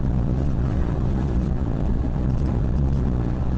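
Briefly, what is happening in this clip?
Car driving along the road: a steady, loud low rumble of engine and road noise.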